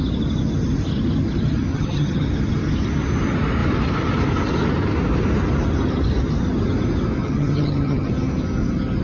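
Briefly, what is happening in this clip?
Outdoor ambience: a steady high-pitched insect trill over a low background rumble.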